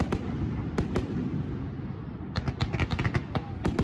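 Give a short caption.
Fireworks display: a dense, irregular string of sharp bangs and crackling reports from shells and rising comets, over a low rumble.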